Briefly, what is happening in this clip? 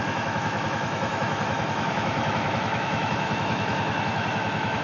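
A 15 hp power tiller's single-cylinder diesel engine running steadily, belt-driving an irrigation water pump, with water gushing out of the pump's outlet pipe.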